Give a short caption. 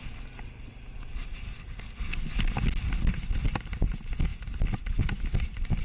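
Heavy wind buffeting and knocking on a GoPro strapped to a running golden retriever's harness, the camera jolted with each stride.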